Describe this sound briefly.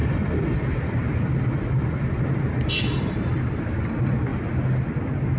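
Road and engine noise heard inside a moving car's cabin: a steady low rumble.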